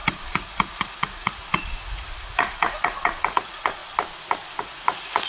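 Hammer tapping in quick, even strokes, about four a second, each knock ringing briefly. The strokes are loudest around the middle.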